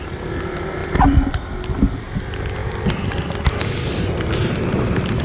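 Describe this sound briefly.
Wind buffeting the microphone on a moving motorcycle.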